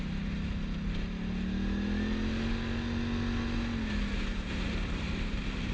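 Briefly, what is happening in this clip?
Quad bike (ATV) engine running while riding, its pitch rising and falling over and over with the throttle.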